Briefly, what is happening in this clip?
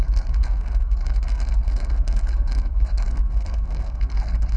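Car driving along a street, heard from inside the cabin: a steady low engine and road rumble with constant rapid rattling clicks over it.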